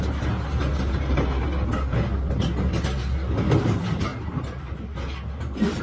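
SANY SY485H crawler excavator's diesel engine running steadily while its steel tracks clank and knock over rough ground. The sound cuts off abruptly at the end.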